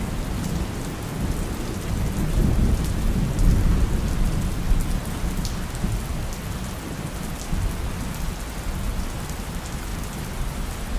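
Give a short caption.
Thunderstorm: steady rain with rolling thunder rumbling in the background.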